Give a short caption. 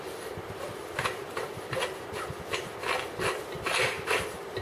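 RØDE NT1 condenser microphone being seated and screwed tight into its plastic shock mount: a run of light handling clicks and scrapes.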